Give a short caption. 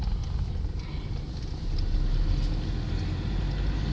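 Car cabin noise while driving.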